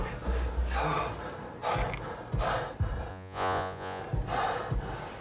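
A person breathing hard in ragged, gasping breaths, about one a second.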